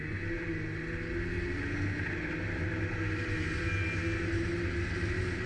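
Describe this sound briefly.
Snowmobile running along a trail, heard from the machine carrying the camera: engine and track noise, with the engine pitch rising and falling as the throttle changes.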